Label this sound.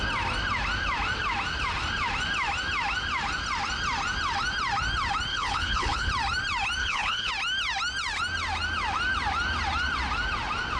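siren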